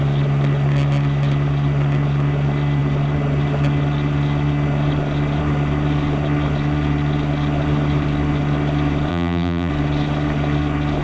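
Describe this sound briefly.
Motorcycle engine holding a steady cruising note, with wind noise on the microphone.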